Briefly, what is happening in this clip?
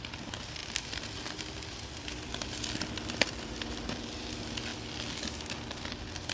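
Steak sizzling on a charcoal grill's grate over hot coals: a steady crackling hiss with frequent sharp pops and spits of fat.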